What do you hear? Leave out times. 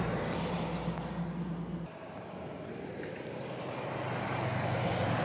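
A 1993 Peterbilt 379 log truck's diesel engine running as it drives past, together with tyre and road noise.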